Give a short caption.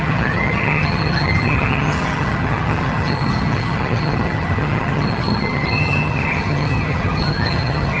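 City street ambience.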